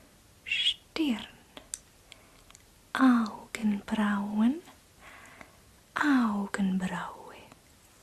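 A woman's soft-spoken voice close to the microphone, saying a few short single words with pauses between them.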